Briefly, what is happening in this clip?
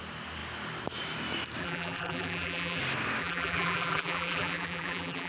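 A motor vehicle engine running with a steady low hum.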